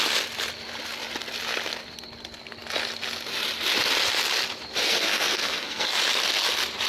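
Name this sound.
footsteps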